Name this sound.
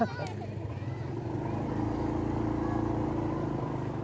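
motorcycle engine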